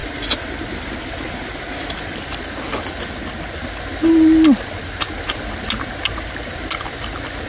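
Close mouth sounds of someone eating a piece of chicken: scattered sharp lip smacks and chewing clicks. About halfway through, a short hummed "mm" that drops in pitch at the end is the loudest sound.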